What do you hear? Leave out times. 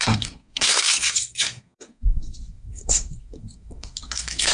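A trading-card pack's plastic wrapper torn open and crinkled by hand, with cards rustling and sliding against each other: an irregular run of short crackles.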